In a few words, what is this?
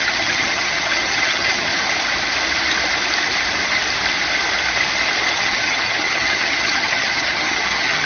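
stream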